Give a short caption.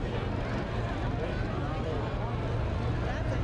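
Crowd of spectators chattering, many voices overlapping, over a steady low mechanical hum.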